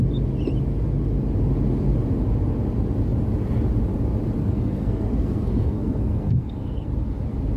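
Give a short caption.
Steady low rumble of a car driving, engine and tyre noise together.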